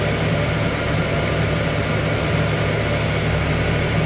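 Jeep YJ's 4.2-liter carbureted inline-six idling steadily, heard from inside the cab. It runs smoothly, with no miss or stumble now that its ignition wiring has been upgraded.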